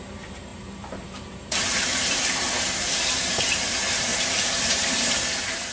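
Bathroom sink faucet running, with water splashing into the basin as hands are washed under it. It starts suddenly about one and a half seconds in, holds steady, and fades out near the end. Before it there is only quiet room tone with a low hum.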